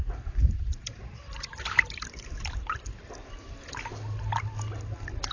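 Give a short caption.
Hands washing raw chicken drumsticks in a plastic basin of water: irregular splashing, sloshing and dripping as the pieces are rubbed and turned in the water.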